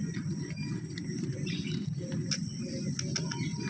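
A cat gnawing and chewing on a bone, heard as a few sharp crunching clicks in the second half over a steady low background hum.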